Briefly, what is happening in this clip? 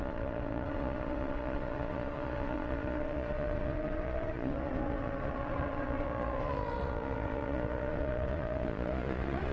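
Inline-four 600-class sport bike engine running at high, steady revs with constant wind rush.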